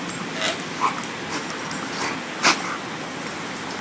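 Two dogs play-fighting, with a few short, sharp mouth and breath noises as one mouths the other. The loudest comes a little past halfway.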